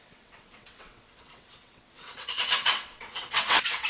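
A Ginsu kitchen knife cutting into the husk of a young coconut. It is nearly silent at first, then, a little past halfway, comes a run of rough scraping, sawing strokes that stops just before the end.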